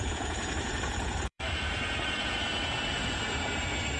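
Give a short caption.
Boeing Chinook HC6 tandem-rotor helicopter flying low.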